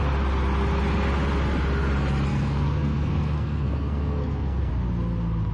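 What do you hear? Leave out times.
Kubota M6040SU tractor's diesel engine running steadily under load, driving a rotary tiller through wet paddy mud, with the tyres and tiller churning the mud.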